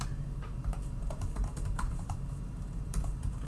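Computer keyboard being typed on: a handful of faint, irregular keystrokes over a low steady hum.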